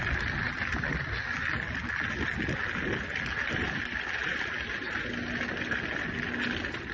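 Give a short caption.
Wind buffeting a handheld phone microphone over steady city street noise outdoors, with irregular low rumbles.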